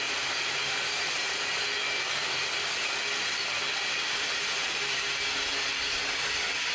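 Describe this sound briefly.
Train running past at a steady speed: a continuous rumble and rolling noise with steady high tones running through it.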